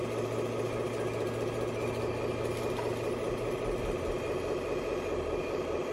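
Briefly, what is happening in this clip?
A 1:12 remote-control hydraulic excavator model running as it digs, a steady, fast-pulsing mechanical hum from its hydraulic pump, with lower tones that shift as the arm works.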